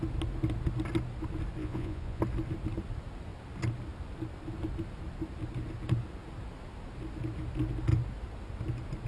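Chipmunks working at dried corn, with scattered small sharp clicks and cracks as kernels are husked and gnawed. A low humming drone comes and goes underneath.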